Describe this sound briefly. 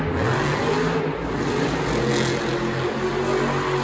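Monster truck engines, supercharged V8s, revving loudly.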